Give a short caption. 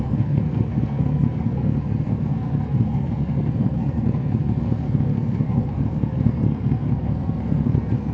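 Cummins ISL9 diesel engine of a NABI 40-foot transit bus, heard from on board, running steadily with a low hum.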